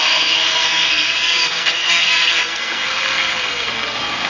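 Handheld power tool running and cutting inside a car's rear wheel arch, trimming it so the tyre no longer rubs. A steady high-pitched whir that gets quieter about two and a half seconds in.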